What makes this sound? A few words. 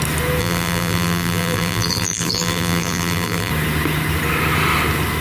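bird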